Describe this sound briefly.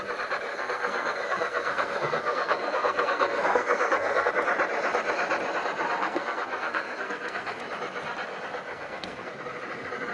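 Steam locomotive running sounds from a Zimo sound decoder's small speaker in an OO-gauge Hornby A4 Bittern model, swelling and fading as the model passes.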